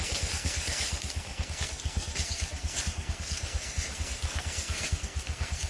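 A small engine idling: an even, rapid low thumping, about seven beats a second. A short, clear whistle-like tone sounds near the end.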